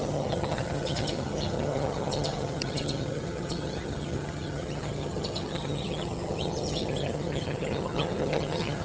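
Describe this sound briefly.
Small wild birds chirping and singing, with many short high calls throughout.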